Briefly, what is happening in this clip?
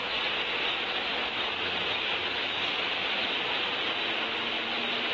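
Steady hiss of an outdoor eagle nest camera's microphone, even throughout with no distinct calls standing out.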